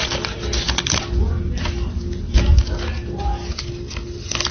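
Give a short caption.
Topps Chrome baseball cards being handled one at a time: a string of light clicks and slides of card stock as cards are lifted, shown and set down.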